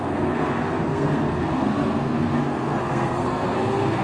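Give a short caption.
A pack of BriSCA F1 stock cars' V8 engines racing round the oval, several engines at once at high revs, their pitch rising and falling as the cars brake for the bends and accelerate out of them.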